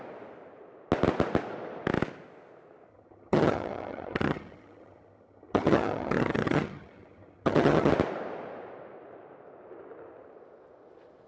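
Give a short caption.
A Lesli Thunder Kong XXL salute battery firing, with about six volleys of rapid, sharp bangs that echo away after each one.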